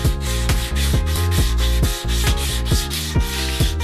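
Hand sanding of a bare wooden Stratocaster body with a small piece of sandpaper held in the fingers, in quick back-and-forth strokes about three a second. The strokes smooth out a rough patch and tool marks on the body's contours.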